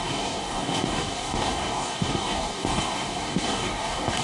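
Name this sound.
footsteps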